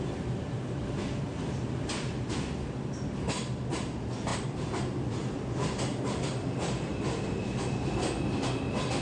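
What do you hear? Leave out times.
R142 subway train pulling into a station and slowing to a stop: a steady rumble with rapid clicks of wheels over rail joints, and a faint high whine. The clicking thins out as the train stops.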